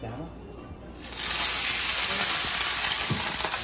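Food sizzling in hot oil in a pan: a loud, steady hiss that starts suddenly about a second in.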